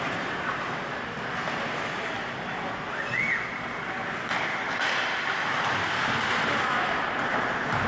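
Ice hockey game in play: a steady wash of skates on the ice and indistinct voices, with sharp knocks of sticks, puck or boards, the clearest about halfway through and more near the end.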